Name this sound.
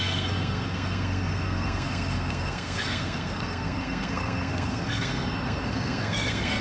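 animal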